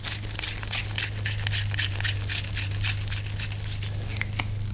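Rapid, irregular small clicks and scrapes of a metal end cap being turned by gloved hands onto the threaded end of a Volvo Penta mechanical tilt assembly, over a steady low hum.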